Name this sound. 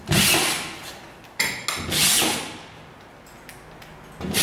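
drywall screwdriver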